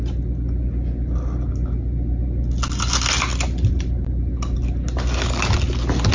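Crisp grilled seaweed roll being bitten and its plastic snack packet crinkling, in short noisy bursts about two and a half seconds in and again near the end, with quiet between.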